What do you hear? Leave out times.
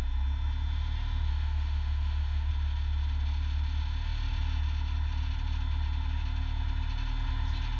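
Renault Mégane N4 rally car's four-cylinder engine idling steadily, heard from inside the cabin.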